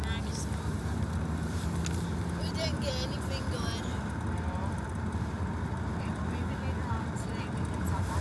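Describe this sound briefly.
Steady low rumble of a car, heard from inside the cabin, with brief voices now and then.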